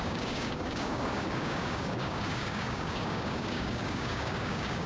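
Yamaha R6 sport bike's inline-four running through an Akrapovic full exhaust, accelerating at highway speed, under heavy wind rush on the microphone.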